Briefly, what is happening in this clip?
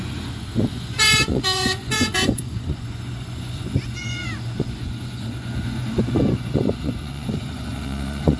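Fuso dump truck's diesel engine running under load while tipping soil and moving off with the bed raised.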